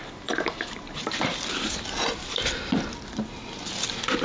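Light, irregular clicks and knocks of kitchen utensils and containers being handled, about half a dozen in all.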